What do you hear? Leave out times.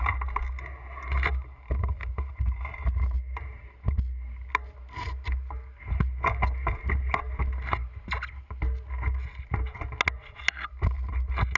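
Wind buffeting and road rumble on a bike-mounted GoPro while cycling, a steady low rumble.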